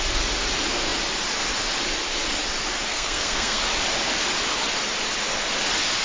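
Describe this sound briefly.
Pressure washer lance spraying a jet of water onto a car's bodywork, rinsing off the snow-foam pre-wash: a steady hiss of spray.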